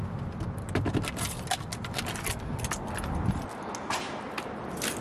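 Clicks, knocks and rustling of a baby stroller frame and car interior being handled while the car is loaded, over a low rumble that drops away about two-thirds of the way through.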